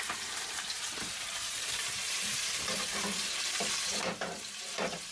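Slices of black pudding sizzling in hot oil in a frying pan over high heat, the hiss growing louder through the first couple of seconds. A few sharp knocks near the end stand out over the sizzle.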